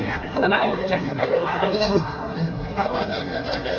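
Several people talking at once in overlapping chatter, with a few faint sharp clicks near the end.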